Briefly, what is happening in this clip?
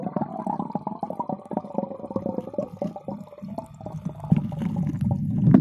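Water in a fish tank heard through a submerged phone's microphone.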